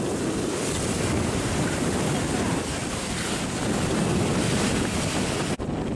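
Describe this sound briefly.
Wind buffeting the microphone over choppy sea and breaking waves, a steady low rumbling rush.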